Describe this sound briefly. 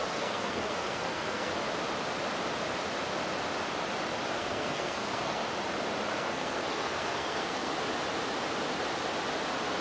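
Water pouring over a river weir.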